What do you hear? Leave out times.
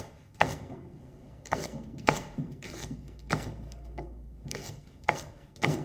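Chef's knife slicing a leek into rounds on a plastic cutting board.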